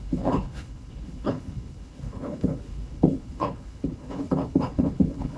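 Glass dip pen writing on paper: faint, short, irregular scratches and taps of the nib as lines and letters are drawn.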